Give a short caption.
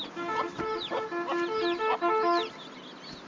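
Domestic chickens.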